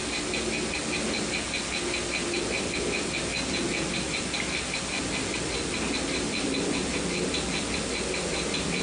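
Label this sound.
ticking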